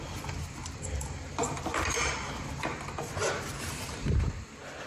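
Hands handling wiring and connectors against an e-bike frame: a few small scattered clicks and rubbing, with a soft thump a little after four seconds in.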